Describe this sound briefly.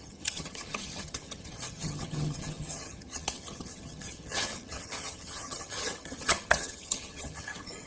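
Small scissors snipping through a paper-and-plastic delivery mailer: irregular short, sharp snips, with the rustle of the packaging being handled.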